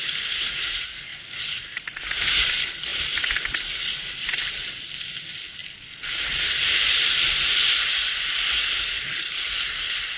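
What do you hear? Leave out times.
Skis carving down a hard-packed, scraped piste.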